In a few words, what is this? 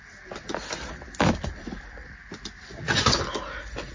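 keyboard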